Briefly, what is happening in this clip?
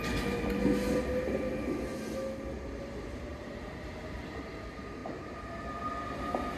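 SNCF TER regional train running past close by along a station platform: the rumble of wheels on rail grows louder as it comes alongside, with clicks over the rail joints and a steady high-pitched squeal.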